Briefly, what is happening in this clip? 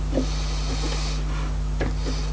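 A metal ring, squashed into an oval, being fitted and turned on a black-painted metal tube to check its shape. It gives a few sharp knocks and clicks with light scraping.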